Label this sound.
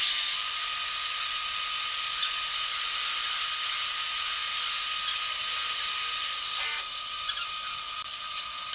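lathe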